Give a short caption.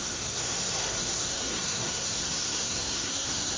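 Loud, steady high-pitched hiss of compressed air from the Hyundai SPT-V30T CNC mill's spindle tool release: the air stays on to release the pull stud while the head is up in the manual tool-change position.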